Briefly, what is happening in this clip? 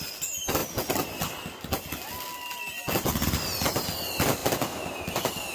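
Fireworks going off in a dense run of bangs and crackles, with many short whistles falling in pitch overlapping them.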